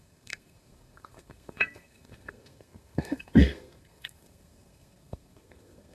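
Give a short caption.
Close-miked eating sounds.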